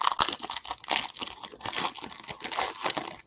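Foil wrapper of a football trading-card pack crinkling and tearing as it is ripped open by hand, a continuous run of fine crackles.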